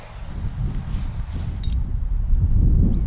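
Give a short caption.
Wind rumbling on the microphone, growing stronger over the last part.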